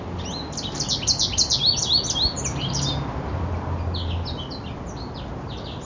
Albany, Carmel ave. - barking dog and birds - Albany, Carmel ave.
my old neighbours would leave their dog to go insane inside his cage for hours, poor animal, apparently things are better now, but I left, I didn't like Albany at all.... most annoying sounds - part 3.
13 November 2010, 04:08